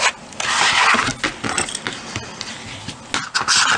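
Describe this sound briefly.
A bone folder scoring and creasing black cardstock: repeated scraping strokes along the card, with paper rustling and light taps as the card is handled and its edges folded up.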